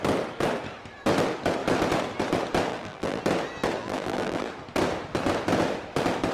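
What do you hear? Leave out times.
Aerial fireworks going off in a rapid barrage.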